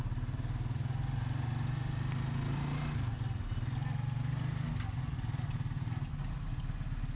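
Motorcycle engine of a Philippine motor tricycle running steadily under way, heard from inside its sidecar.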